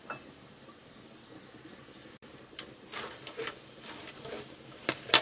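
Whole spices (cinnamon, bay leaves, cloves) frying in hot ghee and oil with a faint sizzle. From about halfway, a wooden spatula stirs them around the pan, with crackling and several sharp clicks near the end.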